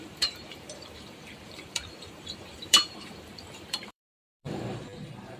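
Khasta kachori deep-frying in hot oil: a faint steady sizzle with a few sharp clicks, the loudest about three seconds in. The sound drops out completely for about half a second just after four seconds.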